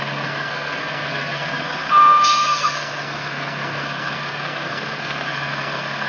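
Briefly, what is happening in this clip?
Diesel engines of a skid-steer loader and a truck running steadily, with a backup alarm beeping.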